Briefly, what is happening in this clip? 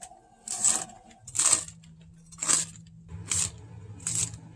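Bomdong (Korean spring cabbage) leaves being cut into pieces by hand.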